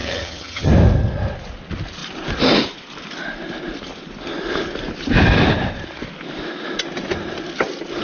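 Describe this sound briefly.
Mountain bike rolling along a dirt forest singletrack: tyre noise on the dirt and the bike rattling over the trail, with irregular louder bumps throughout.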